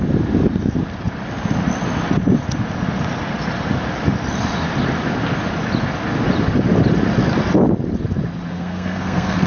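Heavy vehicle engine running with a low rumble, changing abruptly about two and a half and eight seconds in; a steady engine hum comes through near the end.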